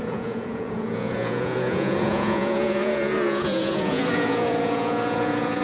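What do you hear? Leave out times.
GT3 race cars at full throttle, several passing one after another. Their engines climb in pitch through each gear and drop at every upshift.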